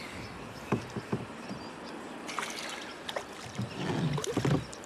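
Scattered knocks and rustling of fishing tackle being handled in a kayak, with the loudest cluster of knocks about four seconds in.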